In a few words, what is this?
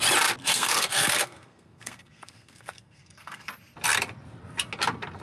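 impact driver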